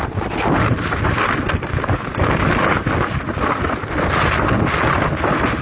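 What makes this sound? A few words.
wind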